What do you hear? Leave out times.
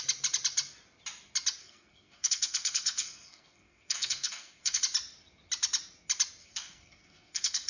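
Eurasian tree sparrow giving rapid chattering rattles, burst after burst with short gaps.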